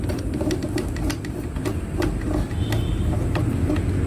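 Irregular light metal clicks and taps as parts around the needle and presser foot of a Yamato sewing machine are handled and fitted by hand, over a steady low engine-like rumble.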